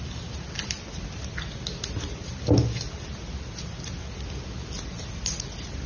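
Clear slime being kneaded and stretched by hand: faint sticky clicks and crackles, with a soft thud about two and a half seconds in and a sharper click near three-quarters through.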